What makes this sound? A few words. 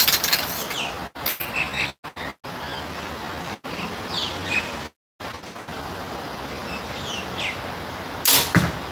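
bow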